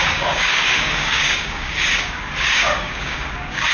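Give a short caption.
Broom sweeping dry fallen leaves across concrete.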